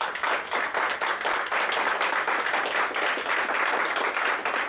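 Audience applauding, a dense, steady run of hand claps.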